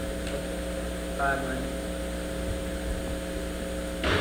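Steady electrical mains hum over quiet room tone. A brief faint voice is heard about one and a half seconds in.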